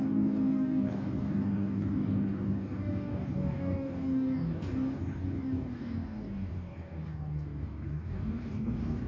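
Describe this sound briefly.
Interior noise of the diesel double-decker bus E213 under way.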